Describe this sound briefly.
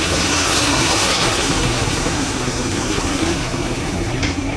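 A boat's engine running steadily while under way, with water rushing along the hull and wind on the microphone. A few sharp clicks or knocks sound through it.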